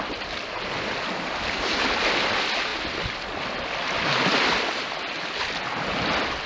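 Small lake waves washing onto the Lake Huron shore, a steady rush of surf that swells twice, about midway and again a couple of seconds later.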